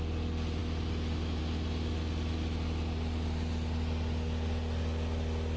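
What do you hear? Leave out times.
Single-engine propeller light aircraft in cruise flight, heard from inside the cockpit: a steady drone of engine and propeller with a strong low hum.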